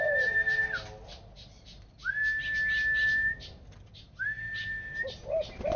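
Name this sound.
whistle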